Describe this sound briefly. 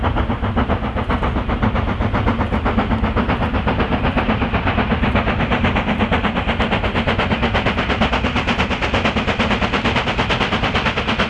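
Steam locomotive working hard at the head of a freight train, its exhaust beats coming fast and heavy as it approaches.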